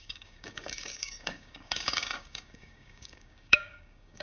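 A metal ladle scraping and clinking against a glass bowl as set, jellied broth is scooped out. There are a few short scooping scrapes and light clicks, and one sharp, ringing glassy clink a little over three and a half seconds in.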